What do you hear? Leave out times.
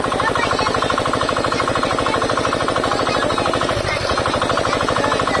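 Single-cylinder diesel engine running steadily with a fast, even chugging beat while it drives a centrifugal water pump.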